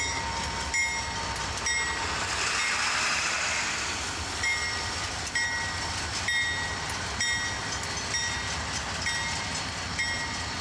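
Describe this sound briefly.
Diesel-hauled freight train passing close by: a steady heavy rumble of locomotives and rolling freight cars, with short high-pitched squeals from the wheels recurring over and over. The sound is broken by two brief gaps.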